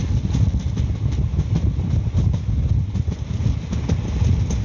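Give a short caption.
Passenger express train running at speed, heard from an open coach window: a loud, steady rumble of wheels on track with a quick, uneven clatter of clicks over the rails.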